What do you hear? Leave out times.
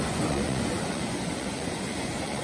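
Small waves breaking and washing up a dark gravel beach.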